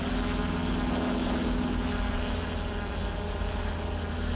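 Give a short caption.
DJI Mavic Pro quadcopter on its original propellers climbing overhead: a steady propeller buzz with a held hum under it.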